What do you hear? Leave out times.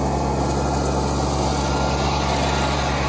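John Deere F935 front mower's three-cylinder Yanmar diesel engine running steadily under load while it mows grass.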